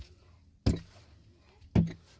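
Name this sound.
impacts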